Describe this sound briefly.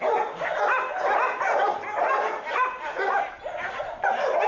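Many dogs barking and yelping at once, a dense chorus of overlapping barks from kennelled shelter dogs. It keeps going throughout.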